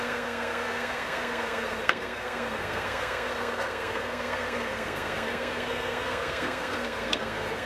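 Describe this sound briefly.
Scania R650 truck's V8 engine running steadily while the truck-mounted timber crane works its hydraulics. It is a constant hum whose pitch dips slightly now and then as the crane moves, with a few faint knocks from the logs.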